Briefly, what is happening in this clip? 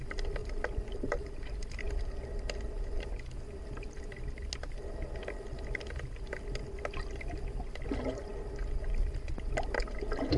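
Underwater ambience: a steady low water rumble with scattered sharp clicks and a few gurgling swirls.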